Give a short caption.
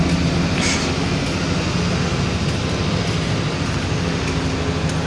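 Steady low machine hum made of several held low pitches.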